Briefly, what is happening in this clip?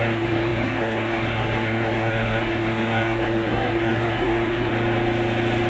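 Goggomobil's small air-cooled two-stroke twin engine running steadily while the car drives, its pitch climbing slowly as it gathers speed.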